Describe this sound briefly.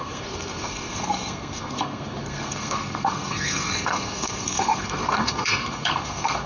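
Steel socket and wrench working the hex of a pump's cartridge shaft seal loose: scattered metallic clicks and clinks, in clusters.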